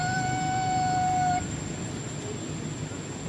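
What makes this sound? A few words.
monkey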